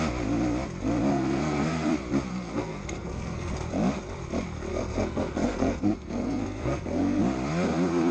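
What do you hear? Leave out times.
Enduro motorcycle engine revving up and down through the gears, heard from on the bike as it is ridden hard off-road.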